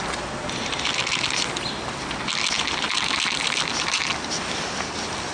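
Dry cat kibble rattling and shifting in a handheld plastic container, in short crinkly clusters about a second in and again from about two to four seconds in.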